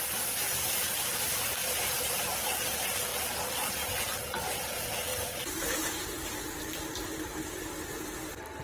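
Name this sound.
frying food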